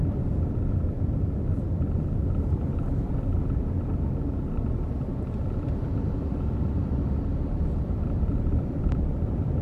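Steady low rumble of a car driving, heard from inside the cabin: engine and road noise, with one faint click about nine seconds in.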